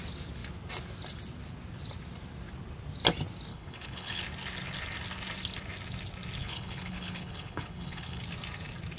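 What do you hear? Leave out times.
Ratchet wrench clicking in repeated short strokes as it loosens the Porsche Cayman S's canister oil filter housing. In the later part, oil dribbles down from the open filter housing in a soft, steady trickle.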